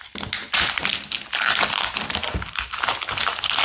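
Foil wrapper of a Pokémon card booster pack crinkling and tearing as it is opened by hand, in a quick series of sharp crackles.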